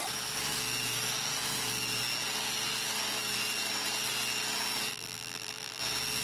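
A bench grinder's belt sander runs against the cast-iron base of a charcoal iron for about a second. Then a different machine takes over: an angle grinder with a sanding disc runs steadily over the iron's cast-iron body, with a steady high whine over the grinding noise.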